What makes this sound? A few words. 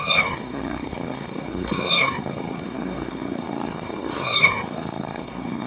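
cat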